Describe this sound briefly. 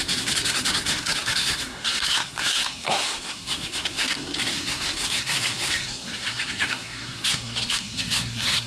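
A green abrasive scuff pad is scrubbed by hand over the bare aluminium of a Honda K20 engine block, making a quick, scratchy back-and-forth rubbing in short strokes. The surface is being scuffed to prepare it for paint.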